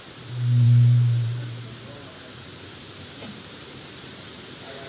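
Steady hiss of heavy rain on a metal roof. A low, smooth hum swells up and fades away for about a second and a half near the start.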